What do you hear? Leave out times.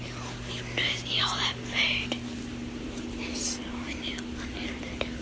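A boy whispering in short bursts over a steady low hum.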